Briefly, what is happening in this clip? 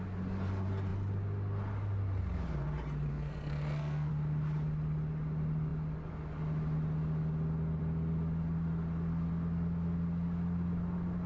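Car engine heard from inside the cabin, running hard at speed under acceleration.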